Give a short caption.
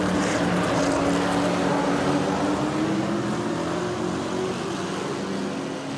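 Pack of super truck racing engines running at speed around a paved oval, several engines sounding together. Their pitch rises and falls in long sweeps as they circle.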